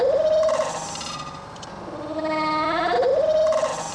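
A lamb bleating twice: two long calls about two seconds apart, each rising in pitch and then held.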